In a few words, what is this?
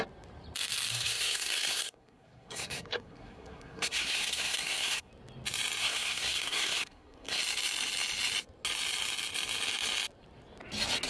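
welder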